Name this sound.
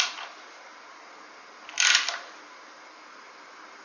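ratchet wrench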